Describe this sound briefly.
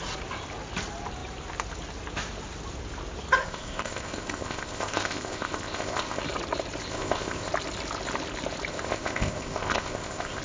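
Metal ladle scooping braised beef and broth from a large pot and pouring it into a smaller pot: liquid trickling and dribbling, with occasional light clinks of the ladle against the pots.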